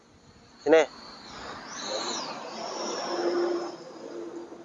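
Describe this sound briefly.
Metal nail clipper snipping long fingernails.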